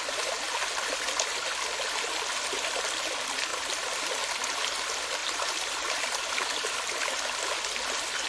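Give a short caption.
Steady rushing and trickling of a flowing stream, running on evenly without a break.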